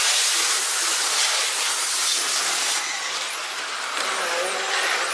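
1/10-scale electric touring cars racing on asphalt: a steady high hiss of tyres and drivetrains, with the thin whine of brushless motors rising and falling in pitch, heard plainly in the second half.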